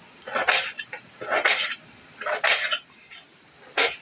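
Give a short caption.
A knife slices tomatoes on an upturned stainless steel plate, each cut ending in a sharp click of the blade on the metal, in irregular strokes.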